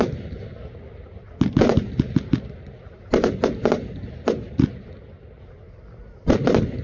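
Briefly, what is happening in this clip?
A 'Leidenschaft' compound fireworks cake firing.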